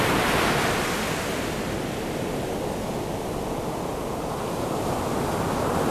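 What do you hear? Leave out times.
Ocean surf.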